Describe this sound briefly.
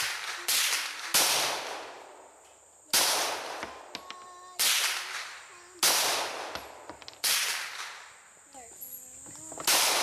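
Gunshots at a firing range.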